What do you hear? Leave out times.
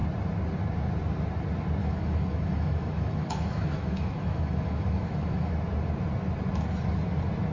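Occasional sharp clinks of utensils and bowls against a stainless steel pot of water as ingredients go in, over a steady low hum.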